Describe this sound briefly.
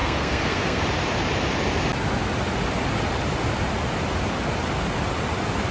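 Steady rush of water falling at the Marmore Falls, a dense even noise with no breaks.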